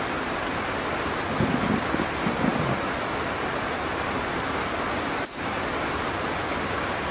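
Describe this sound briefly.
Heavy rain pouring down in a steady, dense hiss.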